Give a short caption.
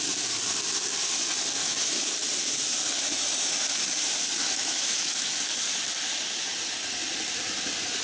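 N-gauge model electric train of the Keihan Railway running on curved model track.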